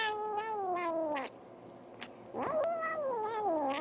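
A hungry cat giving two long, drawn-out meows, begging for food. The first is already under way and slides down in pitch until it stops about one and a half seconds in; the second starts about a second later, rising and then falling.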